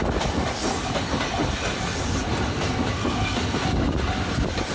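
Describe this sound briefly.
A JR E217-series electric multiple unit rolling past close by, its wheels clattering over rail joints with a periodic thump and a low motor hum.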